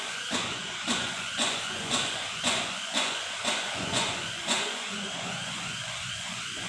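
A machine running with a steady whirring noise and sharp clicks about two a second; the clicks stop about four and a half seconds in while the whirring goes on.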